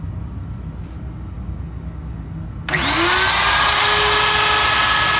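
DeWalt router on a CNC machine switched on about three seconds in, its motor spinning up to full speed within about half a second, then running steadily at a high pitch.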